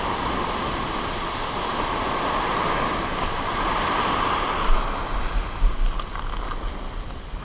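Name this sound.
ocean waves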